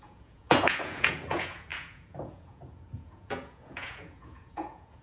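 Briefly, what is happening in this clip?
Pool break on a 9-foot table.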